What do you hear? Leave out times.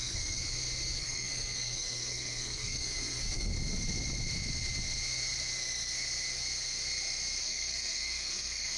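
Toy RC Apache Longbow helicopter's small electric rotor motors whining steadily at a high pitch in flight. Several bursts of low rumble break in.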